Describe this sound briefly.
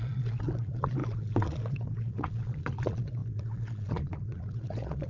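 Personal watercraft engine idling with a steady low hum, water slapping irregularly against the hull.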